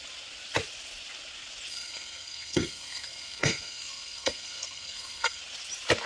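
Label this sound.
digging tool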